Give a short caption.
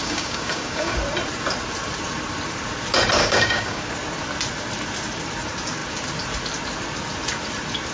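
Onions, garlic and pimento peppers sizzling steadily as they sauté in a pot.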